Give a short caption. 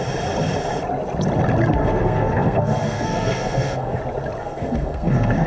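Underwater sound of scuba breathing through a regulator: a steady rush of water and bubble noise.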